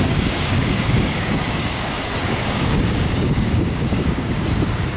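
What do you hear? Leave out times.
MÁV class 117 (Bzmot) diesel railcar rolling in along the platform, with a steady rumble of engine and wheels on the rails.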